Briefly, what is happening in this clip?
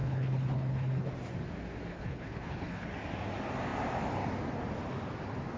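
Street traffic.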